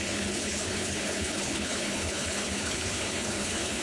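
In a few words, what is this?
running water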